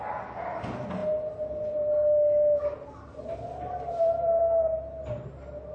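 A man's voice making two long, drawn-out 'oooo' sounds through pursed lips, each held on one steady pitch, the second a little higher and wavering before it levels off.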